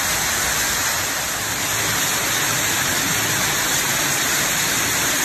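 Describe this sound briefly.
Ayahiro Falls, a narrow mountain waterfall, pouring steadily into the pool at its foot.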